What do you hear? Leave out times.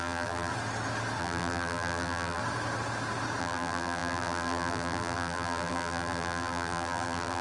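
Zoo miniature train running steadily, heard from its open passenger coach: a constant low engine drone with its rolling noise.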